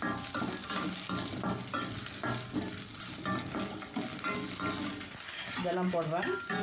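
A steel spoon stirs and scrapes shallots, garlic and dried red chillies frying in oil in a stainless steel kadai. The oil sizzles steadily, and the spoon clicks sharply and often against the pan.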